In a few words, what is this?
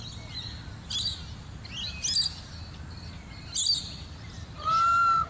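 birds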